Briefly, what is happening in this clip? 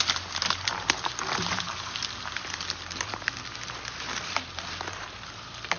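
7.3-litre diesel V8 of a Ford F-350 running under load in four-wheel-drive low, heard from inside the cab while pulling a log on a line.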